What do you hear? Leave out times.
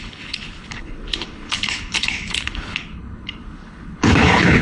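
Plastic and metal toy guns clacking and knocking as they are handled and set back into a plastic storage box.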